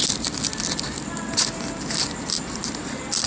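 Marker pen scratching on paper: several brief, scratchy strokes as a symbol is drawn.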